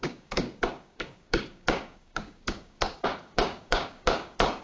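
A hammer tapping upholstery tacks through fabric into the wooden frame of a couch: quick, even taps, about three a second.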